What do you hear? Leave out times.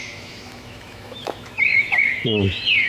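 Small birds chirping in quick runs of repeated high, arching notes, in three bouts with pauses between.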